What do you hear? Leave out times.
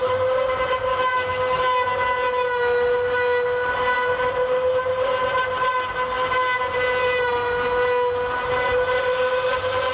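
Multi-spindle CNC wood router, several trim-router spindles cutting into wooden boards at once: a steady high whine with a hiss of cutting.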